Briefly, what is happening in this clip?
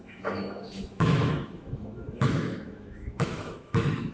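Basketball from a jump shot coming down and bouncing repeatedly on a concrete court.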